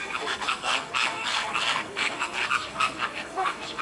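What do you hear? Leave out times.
American flamingo flock calling: many short, overlapping calls following close on one another.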